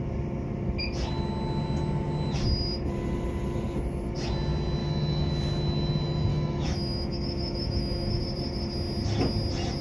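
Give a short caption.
Roland flatbed printer running: a steady fan hum.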